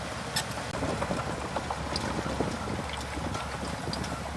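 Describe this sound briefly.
Shantui DH17C2 bulldozer's diesel engine running steadily, with scattered short sharp cracks and clicks over it.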